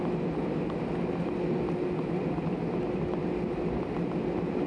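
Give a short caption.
Steady cabin noise of an Airbus A320 taxiing with its engines at low taxi thrust.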